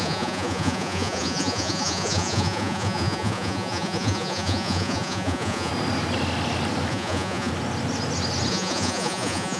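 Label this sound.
bird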